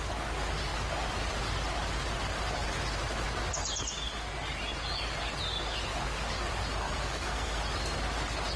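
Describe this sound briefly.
Birds chirping over steady rain.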